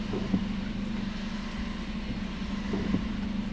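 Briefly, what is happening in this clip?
Car engine idling steadily while stopped, heard from inside the cabin as an even low hum.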